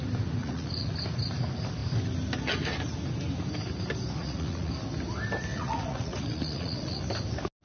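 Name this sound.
insects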